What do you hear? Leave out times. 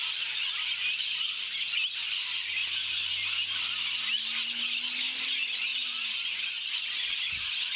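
A large flock of lorikeets screeching and chattering in a dense, shrill, unbroken din as they gather to roost for the evening. The noise is extreme.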